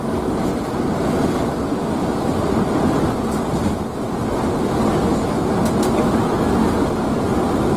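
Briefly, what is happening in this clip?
Steady rumble of tyre, wind and engine noise inside the cabin of a Scania K360iB coach cruising at highway speed.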